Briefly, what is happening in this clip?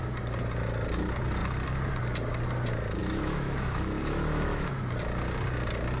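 ATV quad bike engine running as it is ridden along a rough dirt track, its note rising and falling a few times with the throttle, with scattered clicks and rattles.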